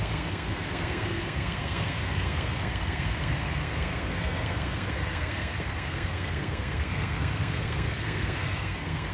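Steady low rumble and hiss of wind buffeting the microphone, with no distinct heel clicks standing out above it.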